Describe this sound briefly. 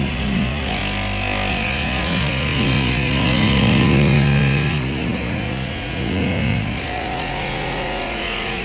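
Electric straight-knife cloth-cutting machine running steadily, its upright reciprocating blade cutting through a stacked lay of fabric.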